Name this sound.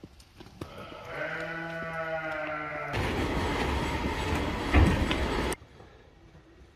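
livestock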